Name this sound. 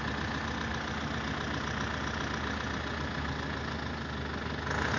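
engine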